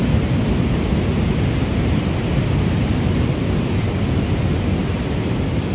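Wind rumbling and buffeting on the microphone, with the wash of surf on a shore.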